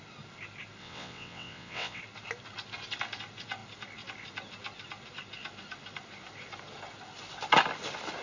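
Scattered light clicks and rustles of dry reed stems and fishing tackle being handled while a hook is baited, with a louder rustle near the end as a fishing rod is swung out over the water.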